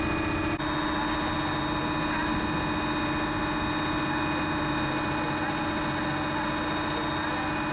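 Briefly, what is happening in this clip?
Engine of a small passenger boat running steadily under way, a loud continuous drone with several steady tones.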